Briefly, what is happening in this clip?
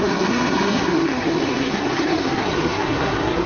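Jet airliner engine noise throughout.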